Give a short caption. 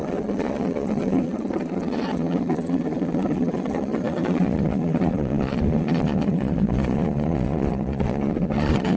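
Wheels of a gravity luge cart rumbling on an asphalt track as it coasts downhill.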